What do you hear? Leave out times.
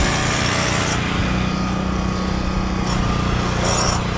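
Construction machinery running.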